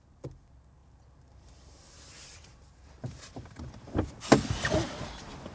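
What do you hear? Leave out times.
Clicks, knocks and clatter of people moving about inside a parked car's cabin, over a low rumble.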